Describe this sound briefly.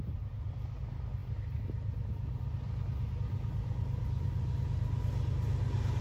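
Diesel freight locomotive leading a double-stack intermodal train on approach, a low engine rumble that grows steadily louder as it nears.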